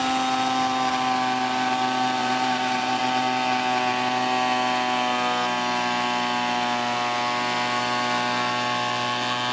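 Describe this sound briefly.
Parkside PADM 1250 planer-thicknesser running in thicknessing mode at a 0.5 mm cut on oak, a loud steady machine whine.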